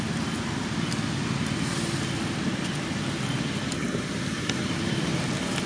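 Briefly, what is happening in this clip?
Steady low outdoor background rumble with a few faint clicks.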